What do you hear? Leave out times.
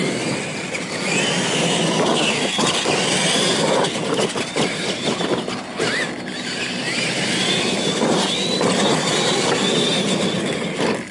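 Radio-controlled monster trucks racing on dirt: high-pitched electric motor whine that rises and falls as the trucks speed up and slow. Several thumps come through as they land off the jumps.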